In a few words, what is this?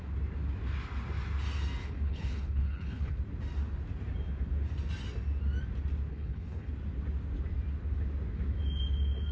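freight train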